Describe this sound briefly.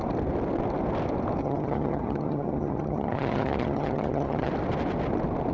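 Wind buffeting the microphone of a Giant Glory downhill mountain bike at speed down a dirt trail, over a steady rumble of tyres on the ground.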